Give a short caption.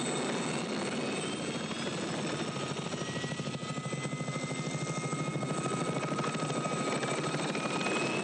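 Helicopter turbine engine spooling up.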